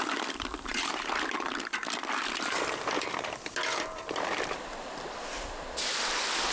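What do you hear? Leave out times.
Large snails stir-fried in their shells in a metal wok: the shells clatter, click and scrape against the pan and each other as a spatula turns them, in a dense run of irregular clicks.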